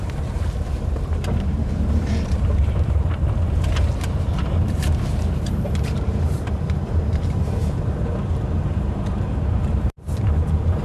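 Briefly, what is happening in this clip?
Car heard from inside the cabin while driving slowly along an unpaved lane.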